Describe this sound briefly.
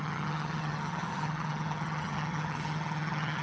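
Small engine of a youth ATV running steadily at low speed as the quad drives across grass.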